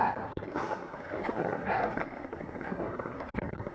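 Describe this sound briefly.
Skis sliding and scraping over groomed snow while skiing downhill, with wind rushing on the microphone.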